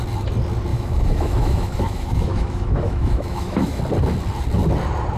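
Low, uneven rumble of wind on the microphone aboard a boat at sea, with scattered short knocks.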